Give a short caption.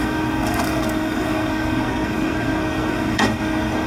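Microwave oven running with a steady hum.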